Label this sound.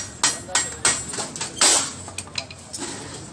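hammering and welding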